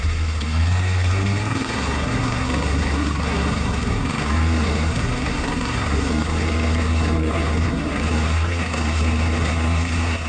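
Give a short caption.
Big-block Ford Bronco mud truck's V8 engine running hard and revving as it churns through deep mud and water, with splashing and spray.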